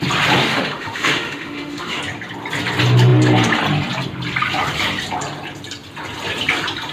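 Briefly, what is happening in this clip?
Running water splashing unevenly during a dog's bath, in short irregular gushes that come and go.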